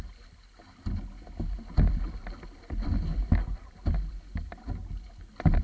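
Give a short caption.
Water splashing and rushing along the wooden hull of a wa'apa outrigger sailing canoe under way, coming in irregular surges and slaps, with low rumbling wind on the microphone.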